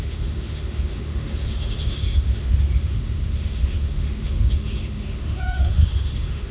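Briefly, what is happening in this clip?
Outdoor ambience.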